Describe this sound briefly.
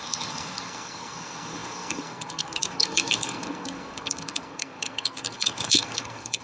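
Computer keyboard typing: faint, irregular key clicks in quick runs.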